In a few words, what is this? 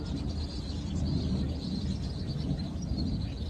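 bird flock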